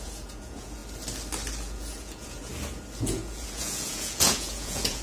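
Polyethylene protective sleeve rustling and crinkling as a monitor panel is pulled out of it by hand, in a run of uneven rustles with the sharpest one about four and a half seconds in.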